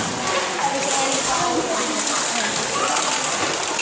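Low murmur of an audience talking quietly among themselves, with no single clear voice and light rustling.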